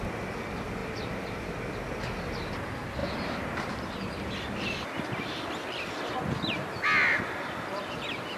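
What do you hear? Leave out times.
A crow cawing.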